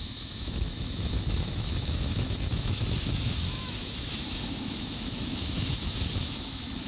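Outboard motor of a small open motorboat running steadily at speed, with wind buffeting the microphone and water rushing along the hull.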